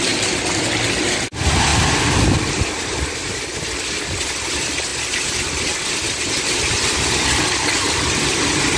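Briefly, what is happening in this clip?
Steady rain with water gushing from a drainpipe onto a tiled yard.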